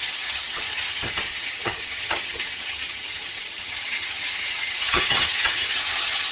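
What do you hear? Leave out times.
Mackerel fillet sizzling steadily in oil in a frying pan, with a few sharp knocks scattered through as the pan is moved.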